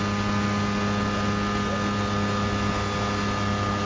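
Kitfox IV's Rotax engine and propeller running at full throttle for the takeoff roll, heard from inside the cockpit: a loud, steady drone held at full power.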